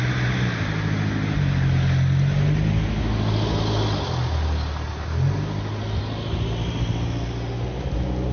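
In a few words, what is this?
car engine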